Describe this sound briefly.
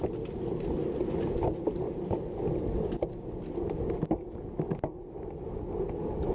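Riding noise from a cyclocross bike going hard at speed: a steady rush of wind buffeting the bike-mounted camera's microphone, with tyre rumble and frequent rattling clicks from the bike.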